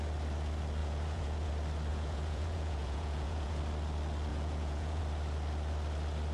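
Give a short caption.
Light propeller airplane's engine and propeller droning steadily in flight, heard from inside the cabin: a strong, even low hum with a steady rush of air noise above it.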